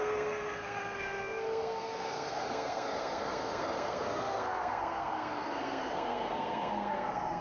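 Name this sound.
router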